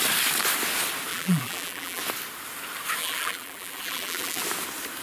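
Rustling of clothing and soil as a digger reaches into a pit and lifts out a small buried metal tag, loudest in the first second, with a short grunt about one and a half seconds in.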